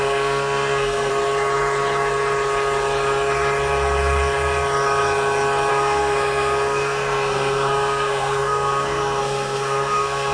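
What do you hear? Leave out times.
A steady hum of several held tones that does not change pitch.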